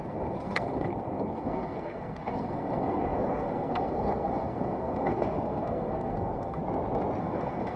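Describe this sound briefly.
Mountain bike running fast down a dirt singletrack: a steady rush of wind on the helmet camera's microphone and tyre noise, with a few sharp clicks and knocks from the bike.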